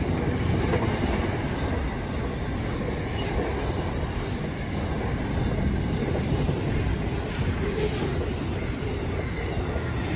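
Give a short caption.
Container wagons of a long freight train rolling past at speed: a steady rumble with wheels clattering over the rails and occasional wheel squeal.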